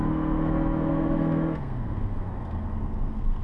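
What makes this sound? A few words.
car engine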